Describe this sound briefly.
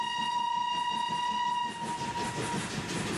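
Railway sounds.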